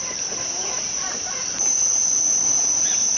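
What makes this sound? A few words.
insects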